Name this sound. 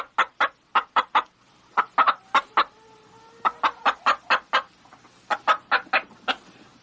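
chicken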